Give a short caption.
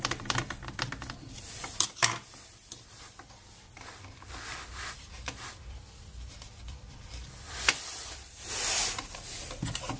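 A screwdriver and tweezers scrape and click against the plastic housing of a washing-machine door lock as its clips are pried open.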